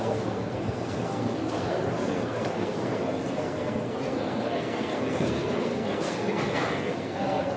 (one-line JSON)
{"title": "Bruxelles, Belgium - Sainte-Catherine district", "date": "2018-08-25 14:50:00", "description": "The very lively area of the Sainte-Catherine district in Brussels. In first, gypsies playing accordion near the restaurant terraces. After, the Nordzee / Mer du Nord restaurant, where a lot of people eat mussels and white wine. There's so much people that the salespersons shout and call the clients. This day everybody is happy here !", "latitude": "50.85", "longitude": "4.35", "altitude": "18", "timezone": "GMT+1"}